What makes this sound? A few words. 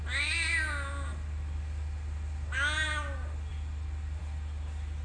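cat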